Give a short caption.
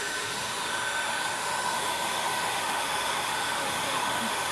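Handheld hair dryer blowing steadily with a high motor whine.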